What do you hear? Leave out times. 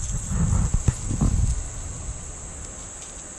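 Rumbling handling noise on the camera microphone as the rod and reel are worked.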